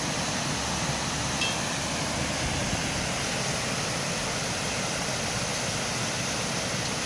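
Steady rushing of water pouring over a river weir.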